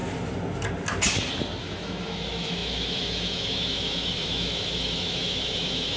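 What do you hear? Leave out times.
Flush cycle of an M7 commuter railcar toilet.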